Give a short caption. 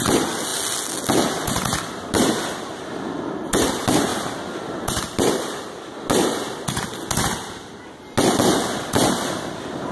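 Aerial fireworks bursting overhead.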